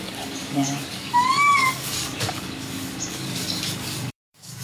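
A baby macaque gives a single short coo call, a clear high note that rises and falls, about one and a half seconds in, over near-quiet room tone.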